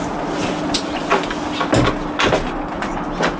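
Hollow plastic knocks and clacks of a vinyl handrail being set down over vinyl balusters and a post: about half a dozen sharp knocks, the loudest about two seconds in.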